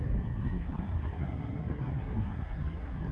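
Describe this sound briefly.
Steady wind rumble on the microphone aboard a small boat at sea.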